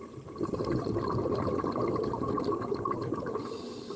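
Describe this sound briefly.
Scuba diver breathing through a regulator, heard underwater.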